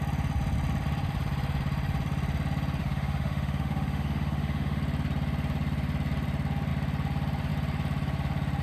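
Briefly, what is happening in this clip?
Wood-Mizer LX55 portable sawmill's 14 hp engine running steadily at an even pitch.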